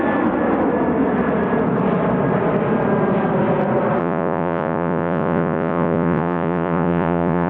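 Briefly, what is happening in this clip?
Boeing 757-300's two turbofan engines at takeoff thrust as the jet lifts off and climbs out.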